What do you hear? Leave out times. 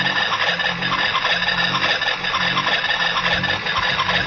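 Bambi battery-powered toy washing machine running with water inside.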